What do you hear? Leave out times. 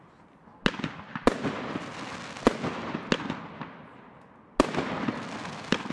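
Blackboxx Virus fireworks battery firing its shots.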